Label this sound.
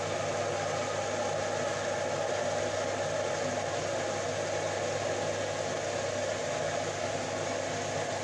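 washing machine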